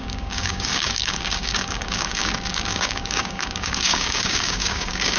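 Clear plastic zip-lock bags crinkling as they are handled, in small irregular crackles, after a brief thump right at the start.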